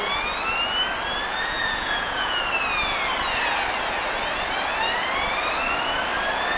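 An emergency vehicle siren on a slow wail, its pitch rising and falling in long sweeps of about two and a half seconds each way.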